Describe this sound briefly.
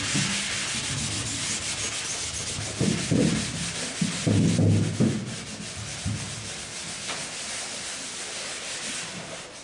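A Scotch-Brite pad rubbed by hand over the primed metal skin of an aircraft wing: a steady, scratchy scuffing of quick strokes, scuff-sanding the primer to give the top coat a tooth to grip.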